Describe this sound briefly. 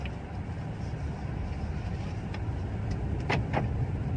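Low, steady rumble of a Mercedes-Benz S-Class moving slowly, heard inside the cabin and growing slightly louder. A few light clicks come through.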